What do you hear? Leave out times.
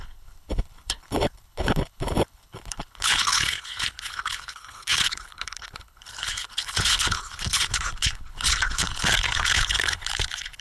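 Underwater camera on a fishing line being jerked and knocked about by a hooked pike: bursts of rattling, scraping water noise with sharp knocks.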